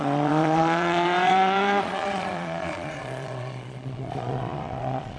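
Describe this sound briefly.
Open-cockpit sports racing car's engine revving hard and lifting over and over as it is driven through tight slalom cones.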